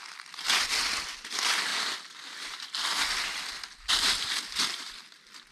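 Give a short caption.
Footsteps through dry fallen leaves and low forest undergrowth.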